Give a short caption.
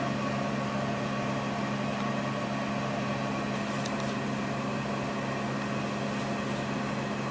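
Steady mechanical hum made of several unchanging tones.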